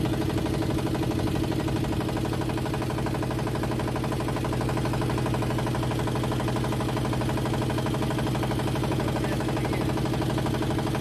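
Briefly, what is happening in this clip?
Boat engine running steadily, a constant even drone, as the boat moves along the river.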